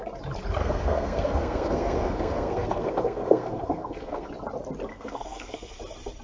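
Water bubbling and gurgling, swelling in over the first second and easing off after about four seconds.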